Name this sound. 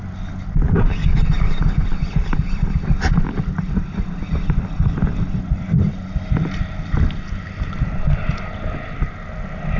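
kayak handling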